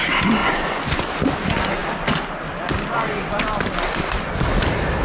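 Footsteps on a rocky dirt trail with the taps of trekking-pole tips striking the ground, irregular sharp ticks a couple of times a second.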